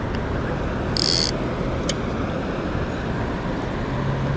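Steady wind rumble on the microphone at the lakeside, with a brief high-pitched hiss about a second in and a faint tick shortly after.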